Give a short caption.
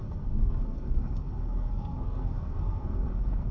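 Steady road and engine rumble of a car driving, heard from inside the cabin, with a faint steady hum.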